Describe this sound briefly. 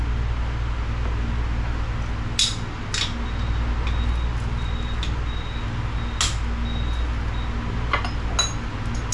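Scattered metallic clinks and taps of small tools and metal fittings being handled, about a dozen.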